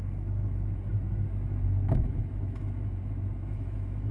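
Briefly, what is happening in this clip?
Yamaha R1 sportbike's inline-four engine idling.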